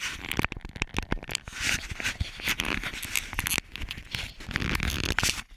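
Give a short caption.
Close, scratchy rubbing and scraping of dog fur and a hand against a harness-mounted GoPro Hero3 housing, in irregular bursts with small clicks.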